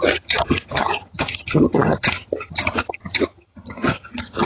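Close-up mouth sounds of someone chewing a soft steamed chicken taipo bun: an irregular run of wet smacks and clicks, several a second, with a short pause about three and a half seconds in.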